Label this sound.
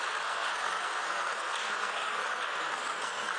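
audience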